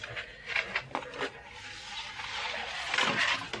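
Large printed paper dust jackets being handled and unrolled, rustling and crackling, with a few sharp crinkles early on and a louder crackle about three seconds in.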